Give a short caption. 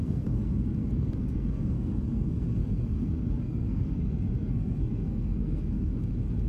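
Steady low rumble of a Boeing 737-800's CFM56 turbofans and airflow, heard inside the passenger cabin during the descent.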